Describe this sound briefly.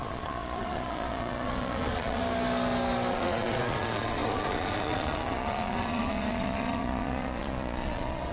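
Cessna 182's single piston engine and propeller droning overhead as the plane flies past.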